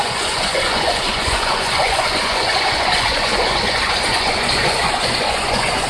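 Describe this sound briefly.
Small creek waterfall running in thin cascades over stepped bedrock ledges: a steady rush and trickle of falling water.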